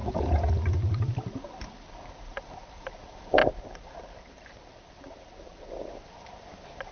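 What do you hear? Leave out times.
Underwater sound heard through a camera's waterproof housing: faint crackling and scattered clicks.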